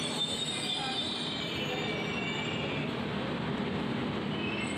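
Hyderabad Metro train moving alongside the platform: a steady running noise with high, shifting squealing tones over it.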